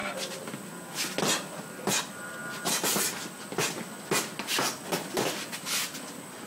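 Boxing gloves landing punches in sparring: about ten sharp slaps at irregular intervals, beginning about half a second in.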